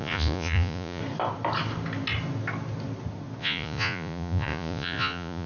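Irregular small metallic clicks and clinks, about a dozen, with a couple of duller knocks in the first second, as a bolt is set into the metal corner plate of a wooden slatted bed base and a wooden leg is fitted to it.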